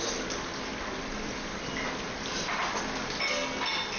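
Commercial kitchen background: a steady rushing noise with a few light clinks of pans and utensils about three seconds in.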